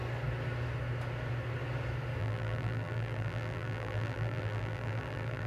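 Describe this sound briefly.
Steady low rush of a gas stove burner heating a pan of water.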